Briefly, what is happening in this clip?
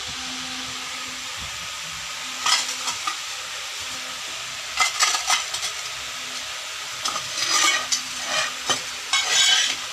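Steady hiss with a faint hum.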